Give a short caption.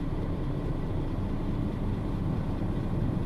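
Steady running noise heard inside a Mercedes-Benz O530 Citaro G Facelift articulated city bus on the move: diesel engine drone and road rumble with a steady hum.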